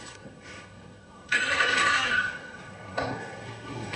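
Doorbell ringing once, a steady ring lasting about a second.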